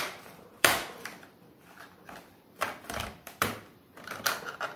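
Plastic back cover of an Acer Aspire E15 laptop being pried off by hand: two sharp snaps about a second apart as retaining clips let go, then a run of lighter clicks and rattles of the plastic.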